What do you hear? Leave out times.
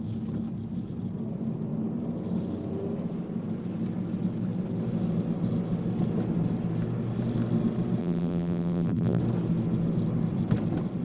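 Honda Civic's 1.8-litre four-cylinder engine running steadily on a descent, with road and tyre noise heard from inside the cabin.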